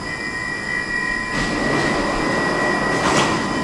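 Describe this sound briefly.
Stockholm metro train standing at an underground platform, its machinery running.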